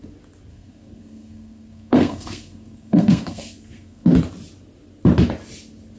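Christian Louboutin stiletto heels clicking on a hard floor as the wearer walks: five sharp heel strikes about a second apart, the last ones fainter as she moves away.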